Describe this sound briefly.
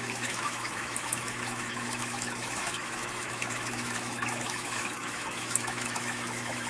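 Aquarium equipment running: steady trickling, bubbling water over a constant low hum.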